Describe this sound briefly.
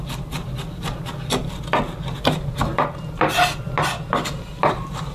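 Hand food preparation in a kitchen.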